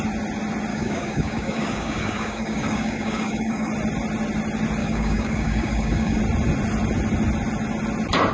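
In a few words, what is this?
fire engine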